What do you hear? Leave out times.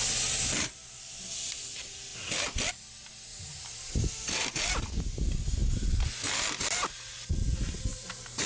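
Pneumatic air ratchet run in bursts with its exhaust air hissing, spinning out the 8 mm perimeter bolts of a 3.6 Pentastar V6's lower intake manifold.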